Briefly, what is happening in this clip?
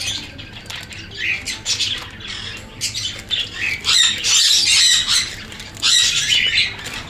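A flock of caged pet birds chirping and squawking in many short, high-pitched bursts.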